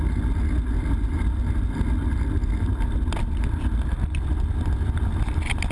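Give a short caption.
Steady low wind rumble buffeting the action camera's microphone as the bicycle rides along.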